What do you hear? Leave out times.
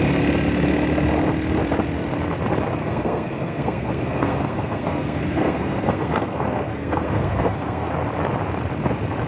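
Suzuki 100 motorcycle engine running steadily while riding, with wind buffeting the microphone.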